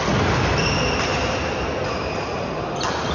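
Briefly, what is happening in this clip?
Badminton court sounds in a large indoor hall: brief high squeaks of shoes on the court floor over steady hall noise.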